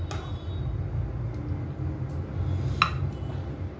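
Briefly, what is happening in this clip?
Metal ladle clinking and scraping against the pan and serving bowls as curry is ladled out: a handful of sharp clinks.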